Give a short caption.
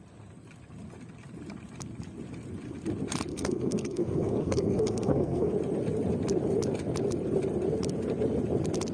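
Riding noise from a bike.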